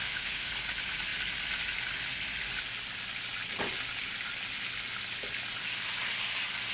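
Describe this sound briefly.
A large piece of beef sirloin searing in hot oil in a stainless steel frying pan: a loud, steady sizzle.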